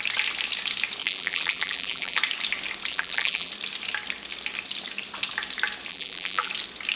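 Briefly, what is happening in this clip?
Battered tempura deep-frying in a pot of hot oil.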